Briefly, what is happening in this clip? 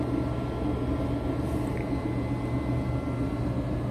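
Fusion3 3D printer running mid-print: a steady hum of its fans and motors.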